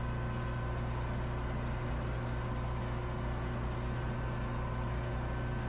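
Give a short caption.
Universal U650 tractor's four-cylinder diesel engine running steadily under load while pulling a seed drill, heard from inside the cab. A steady high whine sits over the engine note.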